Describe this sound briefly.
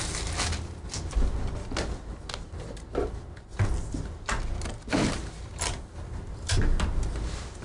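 Packaging wrap being torn and crinkled off sealed trading-card boxes.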